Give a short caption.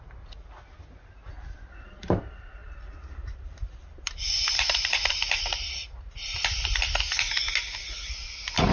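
Handheld gas torch: a single sharp knock.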